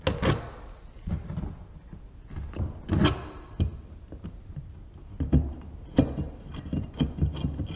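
Bolts being worked out of a metal mounting plate and the holes drilled beneath it in a plywood platform: irregular clicks, scrapes and knocks of metal on metal and wood. The louder knocks come about half a second and three seconds in, with a run of lighter ticks near the end.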